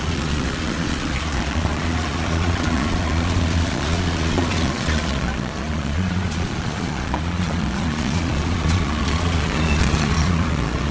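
Road traffic passing over a wet, potholed road: the engines of cars, a small truck and scooters over a steady low rumble, with one engine's hum standing out for a moment around the middle.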